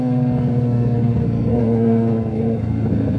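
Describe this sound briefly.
2023 Kawasaki Ninja ZX-4RR's 399 cc inline-four running through an SC-Project exhaust. It pulls up through the revs and eases off several times.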